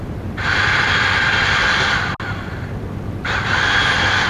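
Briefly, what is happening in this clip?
A person breathing out hard in four noisy, hissing breaths.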